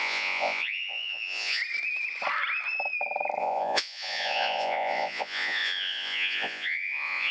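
Coyotes howling and yipping: high, wavering calls that slide up and down in pitch, with a lower buzzing growl in the middle. A single sharp crack comes about three and a half seconds in.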